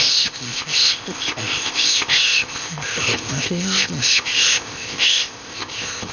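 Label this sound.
bamboo shavings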